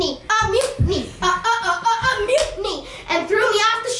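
A boy's voice rapping quickly, with a few hand claps.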